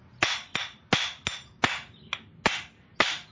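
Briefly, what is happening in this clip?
Steel hammer striking the yoke of a propeller shaft's universal (cross) joint, driving the bearing caps out to remove the joint.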